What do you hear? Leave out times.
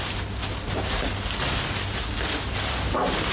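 Large black plastic bag rustling and crinkling as it is gathered and handled, in several short bursts.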